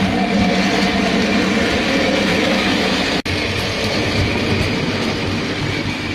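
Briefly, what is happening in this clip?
OO gauge model locomotive running along the track hauling a short train of wagons, its electric motor whirring steadily with wheel-on-rail noise.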